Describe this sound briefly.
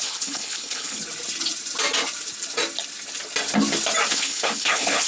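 Sliced onions frying in oil in a steel kadhai, a steady sizzle.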